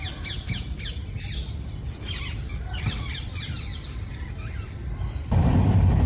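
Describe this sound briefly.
Birds calling in trees: a busy run of short, falling squawks and chirps.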